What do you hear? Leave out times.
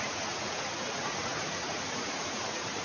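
Waterfall's steady rush of falling water, even and unbroken, with faint voices of a crowd beneath it.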